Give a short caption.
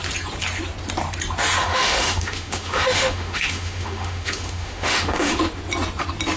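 Close-up eating sounds: wet chewing and slurping of glass noodles, with a few louder slurps, and wooden chopsticks clicking against a ceramic bowl.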